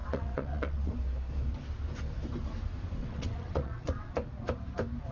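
Cleaver chopping meat on a wooden chopping block: a string of sharp, irregular chops, a few at first and then a quicker run after a short pause, over a steady low street rumble.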